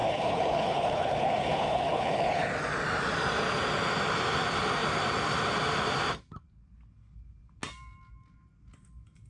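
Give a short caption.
Gas hand torch burning with a steady loud hiss while its flame heats a casting flask.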